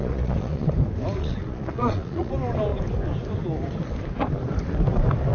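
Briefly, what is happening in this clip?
Wind rumbling on a phone microphone.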